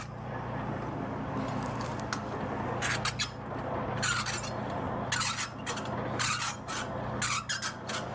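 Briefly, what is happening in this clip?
Semi-trailer landing gear being cranked up by hand, the crank handle and leg gearing clicking and clanking irregularly. Under it is the steady hum of an idling diesel truck engine.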